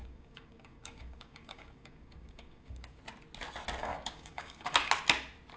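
Stiff plastic blister packaging being pried and pulled apart by hand: a run of small irregular clicks and crackles, with louder crinkling in the second half.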